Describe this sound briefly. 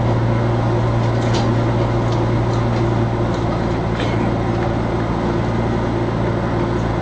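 Steady low electrical hum of a JR 415 series electric train standing at a platform, heard from inside the cab.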